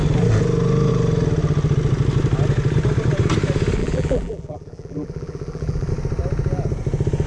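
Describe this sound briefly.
KTM RC sport motorcycle's single-cylinder engine running under way with throttle changes.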